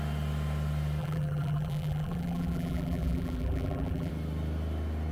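Diesel engine of a Peterbilt semi tractor running steadily at low revs as the truck rolls slowly past.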